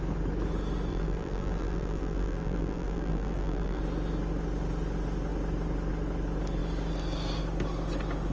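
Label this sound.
car engine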